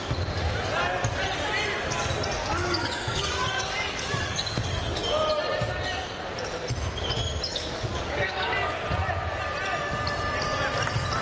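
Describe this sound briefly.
Sound of an indoor basketball game in a large echoing hall: a basketball bouncing on the hardwood court, with players' and spectators' shouts and calls throughout.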